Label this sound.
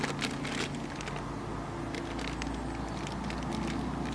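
plastic bag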